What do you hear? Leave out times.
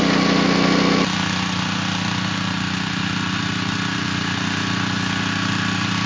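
Small gas engine of a Split-Fire 2265 log splitter running steadily while it splits hickory. Its hum shifts abruptly in tone and level several times.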